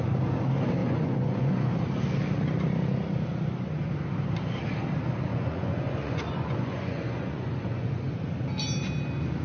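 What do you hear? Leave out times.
Steady hum of street traffic, mostly motorcycles.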